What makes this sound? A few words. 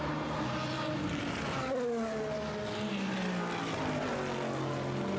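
race car engine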